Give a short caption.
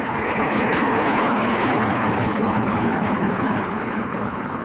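A passing vehicle.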